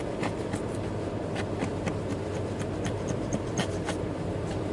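Chisel edge pushed across the grain of a wooden board, tearing out the fibers with a run of small, irregular crackles and ticks. The crackle is the wood tearing rather than being cut cleanly, as a chisel-shaped rip-tooth point does across the grain.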